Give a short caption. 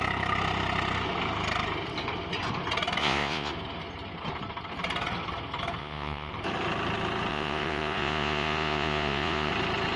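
Swaraj 744 FE tractor's three-cylinder diesel engine running steadily while its hydraulics tip a loaded trolley.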